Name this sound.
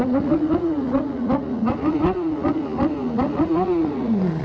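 engine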